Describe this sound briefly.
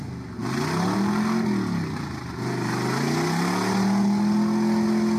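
Small-block Chevy V8 in a lifted mud truck revved hard again and again.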